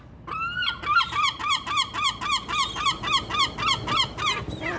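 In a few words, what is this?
herring gull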